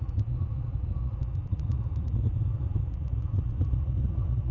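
Steady, loud low rumble with faint high ticks scattered through it.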